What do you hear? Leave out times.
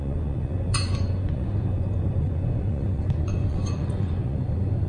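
A metal spoon clinking lightly against a ceramic bowl a few times, scooping out herb oil, over a steady low hum.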